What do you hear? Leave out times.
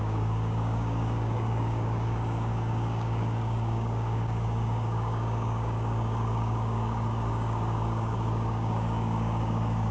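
Single-engine light aircraft's piston engine and propeller running steadily.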